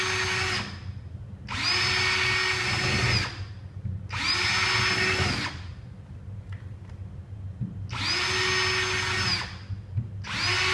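Cordless drill drilling small holes through drywall in five short runs of one to two seconds, the motor spinning up at the start of each run and winding down at the end.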